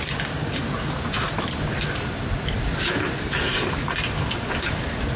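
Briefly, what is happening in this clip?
People eating rice by hand from steel plates: faint chewing and mouth sounds with a scatter of small clicks and scrapes from fingers and food against the plates.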